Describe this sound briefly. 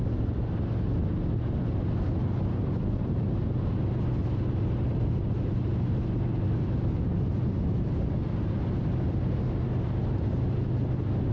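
Motorcycle engine running under way on the highway.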